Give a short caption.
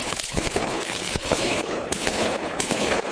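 Ground-fired consumer firework cake shooting off a rapid, unbroken barrage of launches and aerial bursts.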